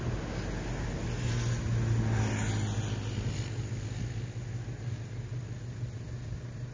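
Light aircraft's engine droning steadily as the plane takes off and climbs away, slowly fading.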